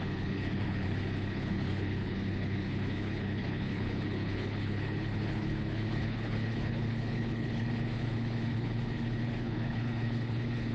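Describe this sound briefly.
Snowmobile engine running at a steady cruising speed while riding over snow, a constant drone with only small shifts in pitch.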